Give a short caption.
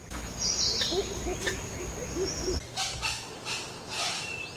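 Tropical forest birds calling: many short, low hooting notes, two rapid trills, and a steady high whine behind them.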